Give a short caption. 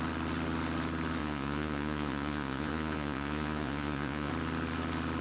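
Light amphibious seaplane's propeller engine idling on the water in a steady drone.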